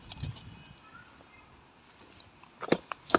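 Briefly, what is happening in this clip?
Clattering steps and knocks on corrugated roof sheeting.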